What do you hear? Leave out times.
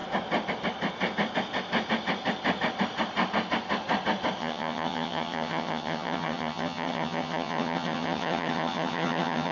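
Steam locomotive approaching, its exhaust beats coming in a fast, even rhythm and growing steadily louder.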